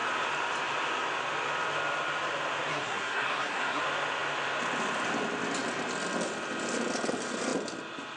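Lodge & Shipley 21 x 98 heavy-duty engine lathe running under power at a slow spindle speed of 36 RPM: a steady hum of the geared headstock and its 10 HP drive, with a faint whine. In the last few seconds it turns uneven, with clicks and clatter.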